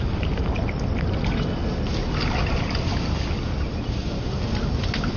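Water sloshing and swishing around people wading waist-deep in a weedy pond, with a few small knocks and one sharp click near the end.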